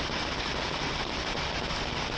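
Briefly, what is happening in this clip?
Steady rain falling on floodwater and foliage, a dense hiss dotted with many small drop hits.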